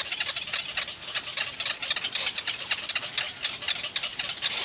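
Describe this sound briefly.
Little egret chicks begging in the nest.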